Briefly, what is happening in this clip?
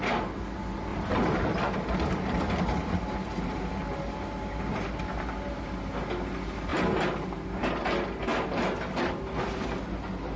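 Komatsu PC200-7 hydraulic excavator's diesel engine running steadily under load. Its steel bucket clanks and scrapes against rock several times as it digs through mud and stones.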